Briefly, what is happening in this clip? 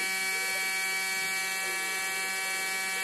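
A steady electric buzz with many overtones.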